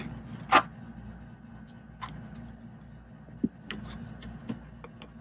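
Scattered clicks and knocks of hands handling a 3D-printed plastic antenna enclosure and fitting coax cable connectors into it, with one louder clack just under half a second in and a few fainter ticks after.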